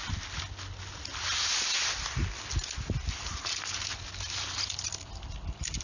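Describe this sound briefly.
Nylon tent fabric rustling and crinkling as the tent is taken down and gathered up.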